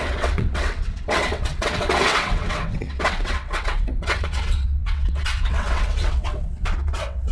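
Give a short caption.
Thin sheet-metal scrap being handled and tossed down, with repeated irregular clanks and rattles over a low steady hum.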